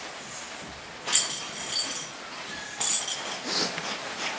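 Pug puppies scrambling through a deep bed of shredded paper, the paper rustling in two loud bursts, about a second in and again about three seconds in, with quieter rustling between.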